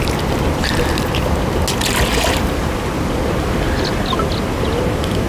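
Steady low wind noise buffeting the microphone, with a few faint light clicks in the first half.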